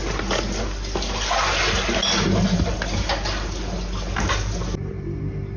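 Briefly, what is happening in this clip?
Crinkling and rustling of a coffee bag being handled.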